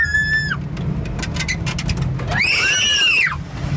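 Two short, shrill, high-pitched whoops over the drone of a fire truck's engine in the cab. The first rises and holds briefly at the start; the second, just past the middle, rises and falls.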